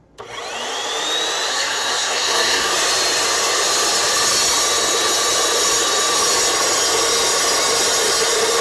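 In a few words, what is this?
miter saw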